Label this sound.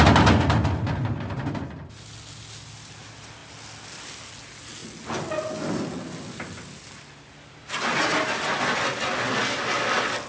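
dolly casters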